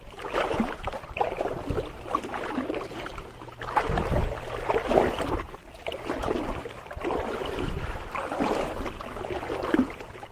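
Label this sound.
wading water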